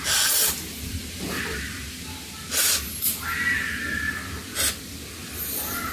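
Aerosol lubricant can spraying through its straw into an embroidery machine's needle mechanism in about three short hisses, the first the longest.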